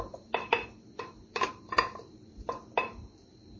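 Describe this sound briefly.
Wooden spoon knocking and scraping against the inside of a glass blender jug as thick blended mushroom mixture is worked out into a pot.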